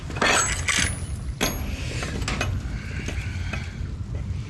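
A few sharp metallic clinks and rattles in the first two seconds, one followed by a brief high ringing: a chicken-coop gate's metal latch and chain being handled.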